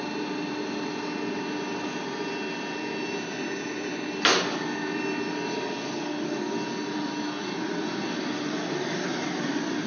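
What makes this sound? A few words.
press brake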